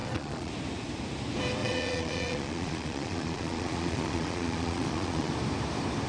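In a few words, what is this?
waterfall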